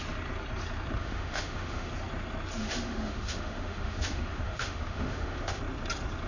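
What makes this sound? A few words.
shovel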